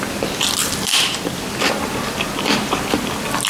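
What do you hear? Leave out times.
Close-miked mouth sounds of a person eating rice with chicken and egg curry: steady wet chewing with many short smacks and clicks.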